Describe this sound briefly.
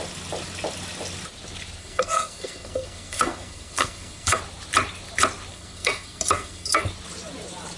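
Kitchen food-preparation noise: a steady haze.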